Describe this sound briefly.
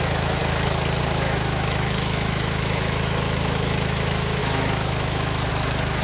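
Scotts by Murray 1542 lawn tractor's engine running steadily as the tractor is driven.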